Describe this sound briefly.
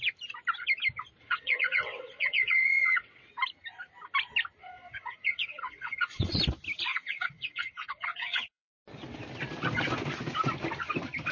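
A flock of chickens clucking and calling in many short, quick notes.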